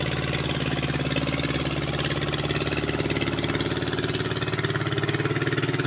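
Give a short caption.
Small engine of a walk-behind hand tractor running steadily as it plows a flooded rice paddy, its pitch shifting a little a few times.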